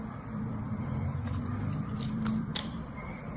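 Snap-off utility knife blade cutting through a block of dry, hardened soap: a rough crunching grind for a couple of seconds, with several sharp snaps as small scored cubes crack free, the loudest just before the end.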